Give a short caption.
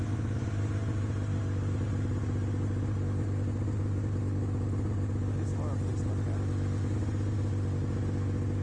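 Old snowmobile's two-stroke engine.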